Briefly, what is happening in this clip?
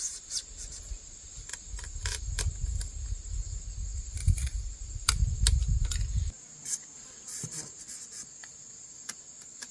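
Steady high-pitched insect chirring, with scattered light clicks and taps.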